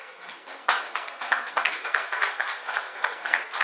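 Applause from a small audience: a quick run of hand claps starts about a second in and goes on steadily.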